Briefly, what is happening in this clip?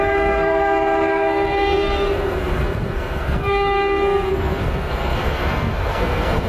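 A train's multi-tone air horn sounds two blasts.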